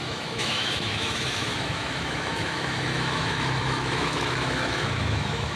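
Low, steady motor-vehicle engine hum, growing louder to a peak about four and a half seconds in and easing off near the end.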